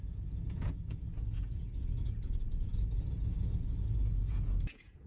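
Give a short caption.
1964½ Ford Mustang's engine running steadily as the car is manoeuvred at low speed, heard from inside the cabin, with a few sharp clicks.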